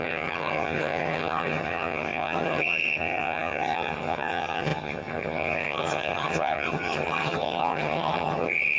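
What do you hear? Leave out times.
Spectators chatting close by throughout, broken by several short blasts of an umpire's pea whistle.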